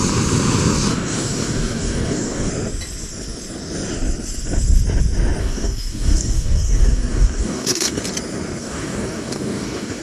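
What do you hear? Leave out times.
Backpacking canister stove burning steadily under a pot of water, a continuous hissing rush, heating water for coffee. A few sharp clicks break in over it.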